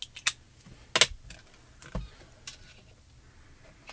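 A few scattered light clicks and taps of small plastic items, the sharpest about a second in, with a duller knock about two seconds in: a small ink cube dabbed onto clear photopolymer stamps and put down.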